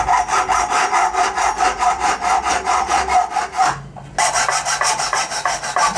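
Hacksaw cutting through the metal pipe of a bicycle hand pump in quick, even back-and-forth strokes. It pauses briefly about three and a half seconds in, then saws again.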